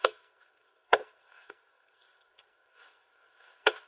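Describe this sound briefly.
Cold Steel Gurkha Kukri, a heavy SK-5 carbon-steel blade, chopping into a wooden log.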